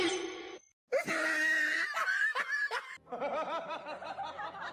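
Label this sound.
laughter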